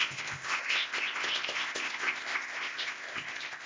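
Small audience applauding: a dense patter of many hands clapping that begins at once and starts to thin out near the end.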